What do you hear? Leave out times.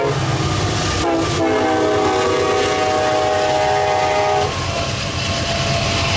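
Union Pacific diesel locomotive's air horn blowing for the road crossing.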